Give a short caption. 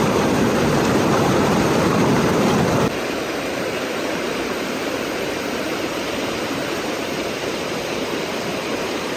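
Shallow river water running over rocks, a steady rush.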